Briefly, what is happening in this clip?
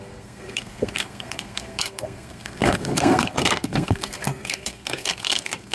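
Hard plastic Plarail toy rail pieces being handled and unpacked: repeated clicks and clatters of plastic knocking together, with stretches of rustling packaging.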